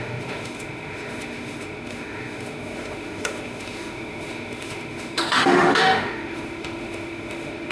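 Metal kitchenware clattering briefly about five and a half seconds in, over hands rubbing masala paste into a raw whole chicken on a plate, with a low steady hum behind.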